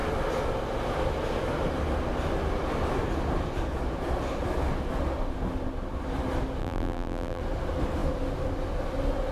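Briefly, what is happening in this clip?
Moscow Metro train running through a tunnel, heard from inside the carriage: a steady loud rumble and wheel noise with a hum that drifts in pitch.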